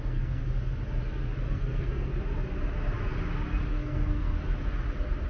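City street traffic noise: a steady low rumble of passing cars, swelling a little about halfway through as a vehicle goes by.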